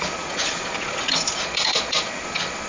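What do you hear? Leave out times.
Home-built film-scanning telecine running frame by frame.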